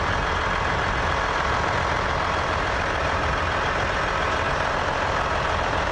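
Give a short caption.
Caterpillar 988H wheel loader's C18 diesel engine running steadily, heard up close through the louvred engine-compartment grille.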